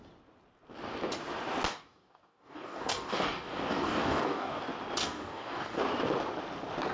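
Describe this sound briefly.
Fireworks going off: a dense run of crackles and bangs with several sharp, louder single bangs among them.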